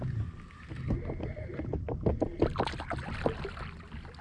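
Spinning reel being wound in against a hooked fish, with clicking and knocking from the reel and the kayak. Near the end the fish splashes at the surface beside the kayak.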